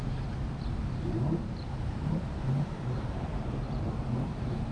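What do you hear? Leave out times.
Road traffic at a busy intersection.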